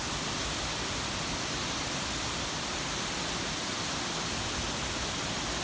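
Wachirathan Falls in heavy flow, a mass of water pouring down a rock face: a loud, steady rush of falling water.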